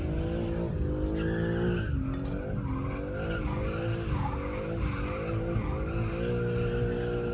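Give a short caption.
BMW G80 M3 Competition's twin-turbo inline-six, heard from inside the cabin, pulling hard and revving up and down through a run of bends, its pitch climbing and dropping with throttle and gear changes.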